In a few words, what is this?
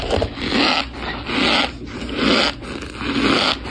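cornstarch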